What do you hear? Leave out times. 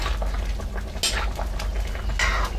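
Metal ladle stirring a curry in a steel kadai: frequent sharp clinks and knocks of ladle against pan, with a few longer, louder scrapes along the pan's side.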